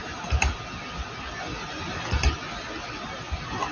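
Computer mouse button clicking: two pairs of sharp clicks about two seconds apart, with a fainter click near the end.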